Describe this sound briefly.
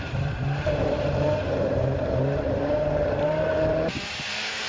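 Arctic Cat Panther 570 snowmobile's two-stroke engine running hard while carving tight circles in snow, its pitch rising and falling with the throttle.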